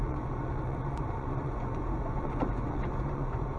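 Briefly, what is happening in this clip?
A car's engine and tyre noise, heard from inside the cabin, as it drives steadily along a rough dirt track.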